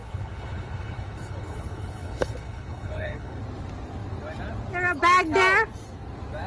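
Steady low rumble of an idling car. About five seconds in, a voice gives a short, loud, high-pitched call out.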